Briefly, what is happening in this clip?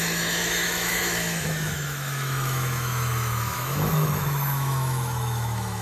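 Mercedes car on a rolling-road dynamometer, its driven wheel spinning on the steel rollers: engine note and the whine of the tyre on the rollers, the pitch slowly falling as the run winds down.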